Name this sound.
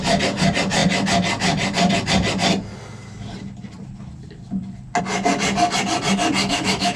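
file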